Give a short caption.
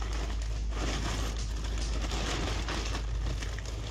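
Rustling and crinkling of corn husks being stripped from fresh ears of corn and of a plastic bag being handled.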